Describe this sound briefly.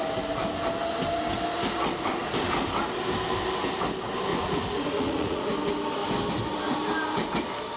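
A red Meitetsu electric express train pulls away from the platform. Its motors whine and rise in pitch as it picks up speed, and its wheels clatter in a string of clicks over the rail joints.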